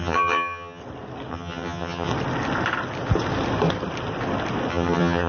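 Hot oil sizzling and crackling around small whole eggplants frying in an aluminium pot. About half a second in there is a short ringing clink as the spices are tipped in from a plate, and the sizzle drops briefly, then builds back. A few light knocks of stirring come later.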